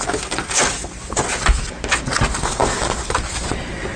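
Folded sheets of printed paper being handled: a sheet pulled from a stack and slipped into another, heard as a string of short paper rustles and light taps.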